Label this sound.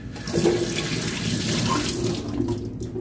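kitchen tap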